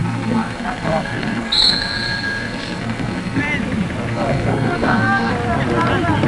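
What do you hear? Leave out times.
Distant shouting voices on a football pitch over steady background noise.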